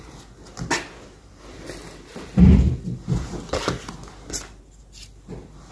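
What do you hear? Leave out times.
Pokemon trading cards being handled and flipped over, giving faint, scattered flicks and rustles of card stock.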